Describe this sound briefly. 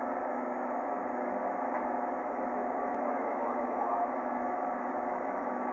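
Steady open-air regatta course ambience: an even background wash with a faint murmur of distant voices.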